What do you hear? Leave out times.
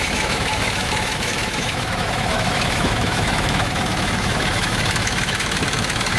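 Diesel engine of a small narrow-gauge locomotive running steadily at idle, close by.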